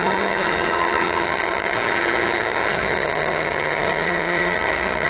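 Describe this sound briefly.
Engine of a Locost race car at racing speed, heard from the open cockpit.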